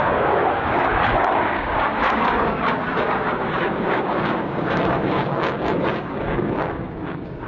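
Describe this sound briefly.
Jet noise from a CF-18 Hornet's twin F404 turbofans as it passes overhead.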